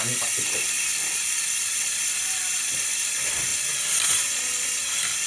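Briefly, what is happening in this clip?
Lego Technic Power Functions electric motors and gears whirring in short bursts, many times over, against a steady hiss, as the tracked model climbs the couch.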